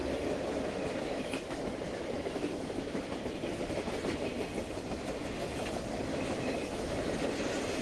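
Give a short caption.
A Triple Crown RoadRailer train, highway trailers riding on rail bogies, rolling past with a steady rumble and clatter of steel wheels on the rails.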